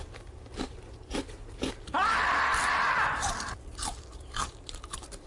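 Crunching and chewing on crisp Meoktaekkang snack sticks, about two crunches a second. A louder noisy burst of about a second and a half cuts in about two seconds in.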